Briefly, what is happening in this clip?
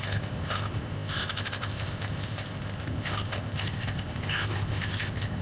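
Small irregular metallic clicks and light rattling as a lug nut is spun by hand onto a wheel-spacer stud with a socket on an extension, over a steady low hum.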